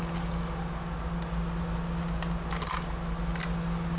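SEPTA regional rail car standing at a platform, its onboard equipment humming steadily with an even low tone over a rumble. A few light clicks come through, the loudest about three seconds in.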